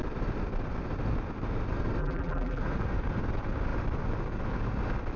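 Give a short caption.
Honda SP125's single-cylinder 125 cc engine held flat out in fifth gear near its top speed of about 100 km/h, under a steady, loud rush of wind.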